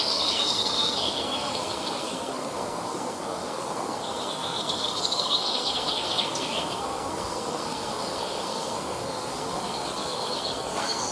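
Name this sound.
songbird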